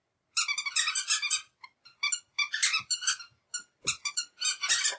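Toddler's squeaker shoes squeaking with her steps: bunches of quick, high chirps, several a second, in short runs with brief gaps between.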